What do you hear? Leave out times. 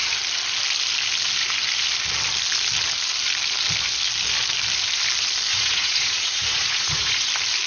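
Chorizo pieces frying in rendered fat in a skillet over medium-high heat: a steady, even sizzle, with a spatula now and then knocking and scraping in the pan as the pieces are stirred.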